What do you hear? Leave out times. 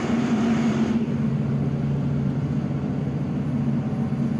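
A truck's engine running steadily with a low drone whose pitch shifts a little.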